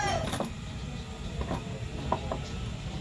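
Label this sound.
rooster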